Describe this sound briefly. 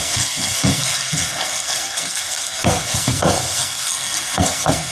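Shredded cabbage frying in a stainless steel pot with a steady sizzle, stirred by a wooden spoon that knocks and scrapes against the pot at irregular intervals.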